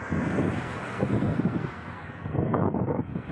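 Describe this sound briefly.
Road traffic on a two-lane highway: cars and motorcycles passing one after another, each swelling and fading as it goes by.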